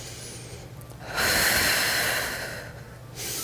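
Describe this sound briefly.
A woman's slow, deep, paced breathing, close to a body-worn microphone.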